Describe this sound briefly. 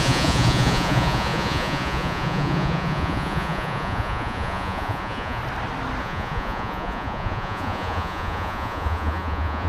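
Road traffic on a city avenue.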